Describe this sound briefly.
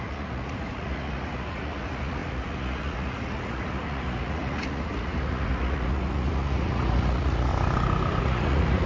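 Road traffic: cars and motorcycles passing, a steady mix of engine hum and tyre noise.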